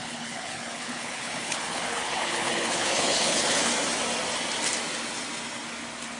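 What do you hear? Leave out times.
Outdoor background: a steady low hum with a few faint high chirps and small clicks early on.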